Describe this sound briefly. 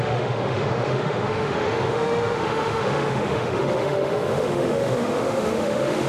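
A pack of dirt-track modified race cars running laps, their engines blending in a loud, steady drone.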